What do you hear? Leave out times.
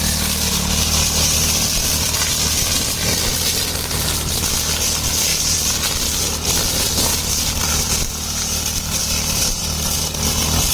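Small four-stroke engine of a wheeled push-type brush cutter running at high speed while its cutting head slashes through grass and weeds.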